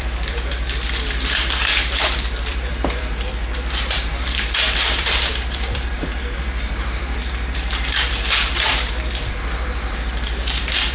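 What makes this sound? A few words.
card pack wrapper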